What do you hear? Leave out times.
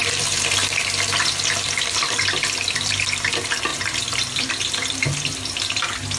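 Sliced onions dropped into hot oil in an aluminium pot, frying with a loud sizzle and crackle that starts all at once and slowly eases off.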